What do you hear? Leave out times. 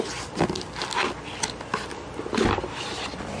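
Hands handling and opening a cardboard box: an irregular string of taps, knocks and scuffs on the cardboard.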